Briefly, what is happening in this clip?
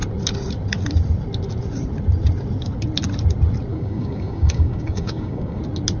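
Hands handling carbon-fibre vinyl wrap film and a plastic car door trim piece: irregular crinkling and small sharp clicks, with soft knocks against the table now and then.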